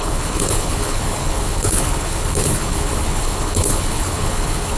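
Slow typing clicks, one keystroke about every second, as a terminal command is entered letter by letter.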